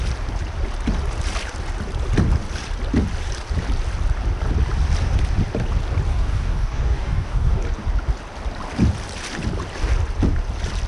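Wind buffeting the microphone over the rush of fast river current running through a riffle, with occasional splashes from a kayak paddle.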